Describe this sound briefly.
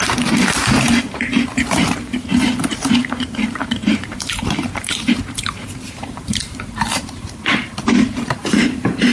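A person biting and chewing a Leibniz Black'n White cookie, a cocoa biscuit with a white chocolate coating. Quiet, irregular crunches and chewing sounds throughout.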